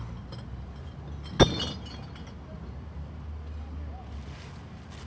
Northwest Berkeley, Berkeley, CA, USA - Berkeley - recycling center
recycling center ambience ..... beer bottles recycling worth of $10.46
21 May 2014, ~13:00